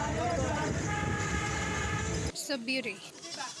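A goat bleats briefly, a wavering call a little past halfway, after a loud steady rumble with indistinct voices cuts off abruptly.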